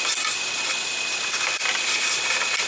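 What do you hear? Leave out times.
Light, irregular clicks, taps and rustles of hands handling plastic model parts while routing a thin wire and tube through a plastic dashboard.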